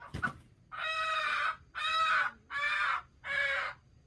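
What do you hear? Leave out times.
A chicken calling: a run of short quick notes.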